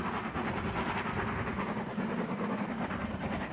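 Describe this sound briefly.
Steam locomotive working a train of coaches past, a continuous mix of exhaust and train running noise.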